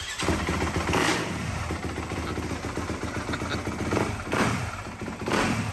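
2022 Yamaha four-stroke motocross bike started cold on its electric start button, the engine catching at once and running with several throttle blips.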